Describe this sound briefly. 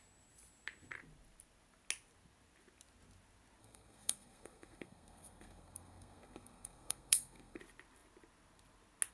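Small plastic LaQ building pieces, blue triangles and green joints, snapping together.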